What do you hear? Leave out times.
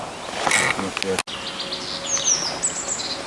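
Arrows shot from a Korean traditional bow.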